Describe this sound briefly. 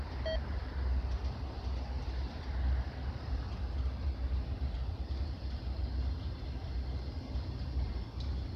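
Freight train of autorack cars rolling over a steel girder bridge with a steady low rumble.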